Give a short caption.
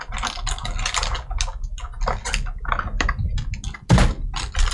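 Hands opening a pack of Panini Obsidian basketball cards and flicking through the cards: a run of quick papery clicks and rustles.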